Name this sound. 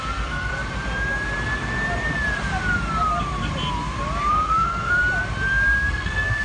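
siren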